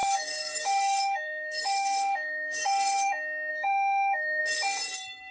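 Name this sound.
fire alarm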